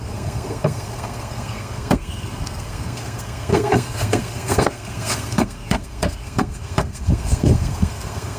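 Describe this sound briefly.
Plastic cover of an engine-bay fuse box being handled and clipped shut: a string of sharp clicks and knocks at irregular intervals.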